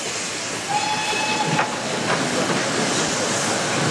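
Steam locomotive hissing steadily, with a brief steady whistle tone about a second in.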